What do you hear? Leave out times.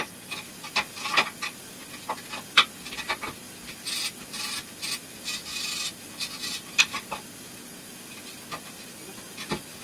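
Light clicks and taps of steel square tubing being handled.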